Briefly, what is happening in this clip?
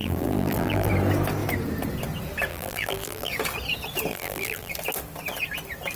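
A flock of young chickens clucking and peeping in short high calls while feeding, with frequent sharp clicks of beaks pecking at the feed dish.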